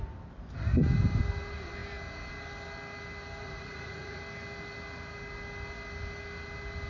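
Boom lift's hydraulic drive running with a steady, even whine as the bucket is raised, after a short low rumble about a second in.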